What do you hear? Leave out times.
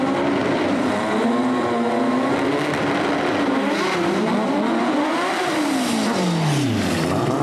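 Drag race car engines, a four-cylinder Mitsubishi 4G63 among them, running hard at the starting line.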